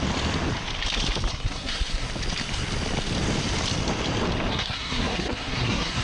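Wind rushing over a chest-mounted action camera's microphone as a Trek Slash mountain bike descends a dirt trail at about 28 km/h, with tyre rumble on the dirt. Scattered sharp clicks and rattles from the bike over bumps, a cluster about a second in and more near the end.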